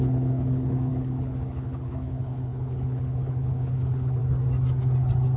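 A dog eating from a bowl inside a canvas crate, with faint clicks of licking and chewing over a steady low hum. There is a sharp knock near the end.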